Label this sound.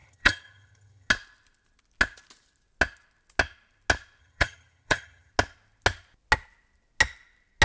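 chopping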